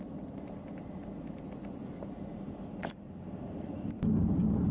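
Steady road and engine rumble of a car driving, heard from inside the moving vehicle, with a single click just after three seconds. About four seconds in the rumble jumps suddenly louder and deeper.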